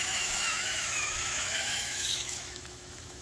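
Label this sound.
pepper grinder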